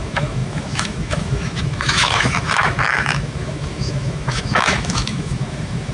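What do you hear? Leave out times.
Pages of a large glossy book being turned and handled.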